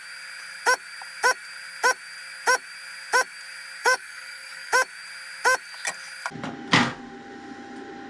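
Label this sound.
vacuum pump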